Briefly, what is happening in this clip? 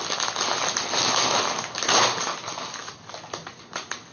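Plastic garment packaging crinkling and rustling as it is handled, in uneven bursts.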